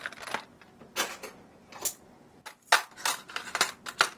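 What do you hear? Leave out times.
Silver spoons and chopsticks clinking, with wooden spoons clacking, as they are laid into plastic trays in a kitchen drawer. The sound is a quiet, irregular run of light clicks and clinks, a few of them ringing briefly.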